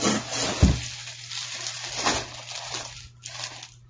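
Packaging crinkling and rustling while balls of yarn are handled, with a dull thump about a second in.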